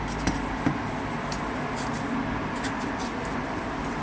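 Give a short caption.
Cloth wiping the rollers and plastic frame of a laser printer fuser unit: soft scratchy rubbing with small clicks over a steady low hum.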